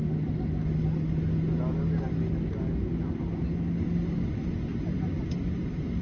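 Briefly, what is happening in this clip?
Boeing 737-800's CFM56-7B jet engines at low taxi power, heard inside the cabin: a steady low hum with a couple of engine tones that shift slightly in pitch, over a low rumble as the airliner rolls along the taxiway and runway.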